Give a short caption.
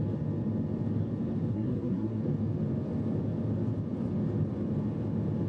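Boeing 737-800's CFM56 jet engines heard from inside the passenger cabin as the airliner rolls along the runway.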